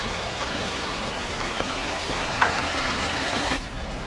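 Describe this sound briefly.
Shallow water running steadily down a narrow concrete canal, an even rushing trickle.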